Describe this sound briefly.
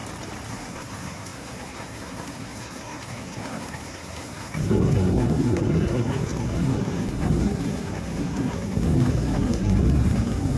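Steady rain falling on a street and pavement.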